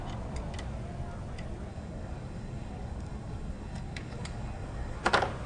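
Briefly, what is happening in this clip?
Scattered light clicks and taps from hand work on a VW ALH TDI engine during timing belt installation.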